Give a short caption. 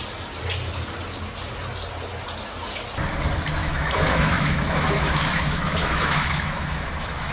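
Water of an underground brook running and splashing through a culvert, a steady rush.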